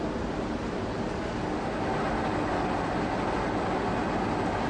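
Industrial kneading mixer running steadily as it churns colour-pencil lead paste, a dense machine noise that gets louder about two seconds in.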